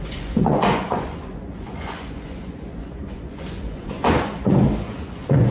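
Footsteps of high-heeled sandals on a hardwood floor: two heel strikes about half a second in, a pause, then a run of steps from about three and a half seconds in.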